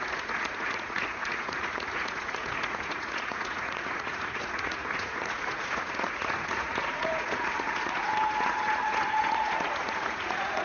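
Audience applauding steadily at the end of a school band's performance, with a few cheers rising over the clapping near the end.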